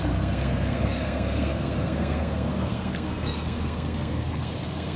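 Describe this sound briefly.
Steady outdoor background noise: a low rumble under an even hiss, with a few faint short chirps and clicks.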